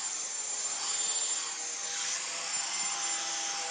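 Shark Apex UpLight DuoClean vacuum running steadily through its hose and pet-tool attachment as the tool is moved over carpet.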